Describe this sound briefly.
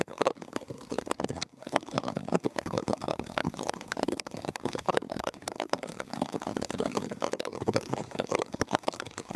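Steady rain pattering, a dense run of irregular ticks.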